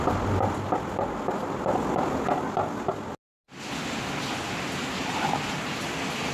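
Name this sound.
knife chopping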